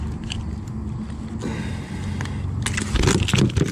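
A small bass flopping on a boat's floor: a quick run of loud, irregular thumps starting about three seconds in, over a low steady rumble.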